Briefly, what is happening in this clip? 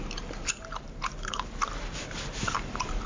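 Bubblegum chewed and cracked close to the microphone: wet chewing with sharp snapping pops at irregular intervals, with a few brief pauses.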